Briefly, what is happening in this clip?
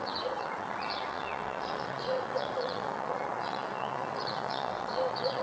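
Summer-morning ambience of birds heard from a room: many small birds chirping and twittering without pause.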